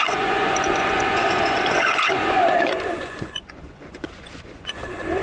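Wood lathe running while a drill bit bores into a bolly gum pen blank held in the chuck. About two and a half seconds in the lathe winds down, falling in pitch, and goes nearly quiet. Near the end it spins back up with a rising whine.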